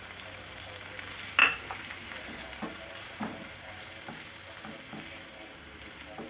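Napa cabbage, tomato and mushrooms sizzling in a nonstick wok while a plastic spatula stirs them. A sharp knock about one and a half seconds in, then a run of softer knocks and scrapes as the spatula turns the vegetables.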